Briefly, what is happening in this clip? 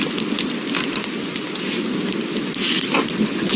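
A fine pen tip working on textured watercolour paper: many short scratchy strokes and small ticks.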